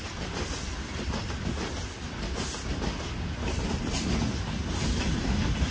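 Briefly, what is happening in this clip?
Freight train wagons rolling past: a steady loud rumble of steel wheels on the rails, with clattering over the rail joints.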